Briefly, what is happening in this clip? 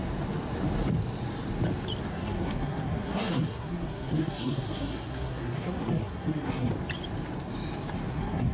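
A car driving on wet roads in heavy rain, heard from inside the vehicle: a steady rumble of tyre and engine noise with scattered sharp ticks.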